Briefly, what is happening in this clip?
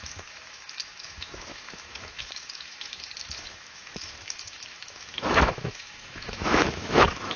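Flour-dusted fish fillet pieces shallow-frying in a pan of oil, a faint, gentle sizzle of small crackles: the oil is kept not very hot, on low heat.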